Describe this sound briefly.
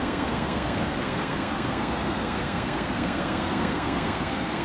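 Large waterfall pouring heavily over a rock ledge.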